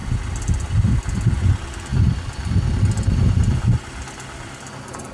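Aiwa AD-F770 cassette deck rewinding a tape on freshly fitted belts: the transport motor and reels whir steadily, with an uneven low rumble that stops about four seconds in. The cassette is stiff and tight to wind, yet the new belts drive it fine.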